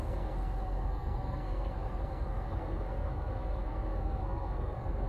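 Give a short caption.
Steady low rumble inside a car's cabin with the engine idling.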